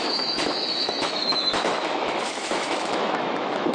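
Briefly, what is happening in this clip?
Fireworks going off: a dense run of bangs and crackling from rockets and firecrackers.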